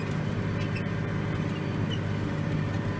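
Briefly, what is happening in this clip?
Tractor engine running steadily, heard from inside the cab, with an even hum that doesn't change.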